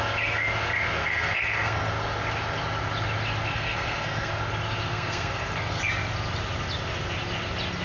Fuxing Rd., Liuqiu Township - Birds singing
Birds singing, Chicken sounds, Traffic Sound
Zoom H2n MS+XY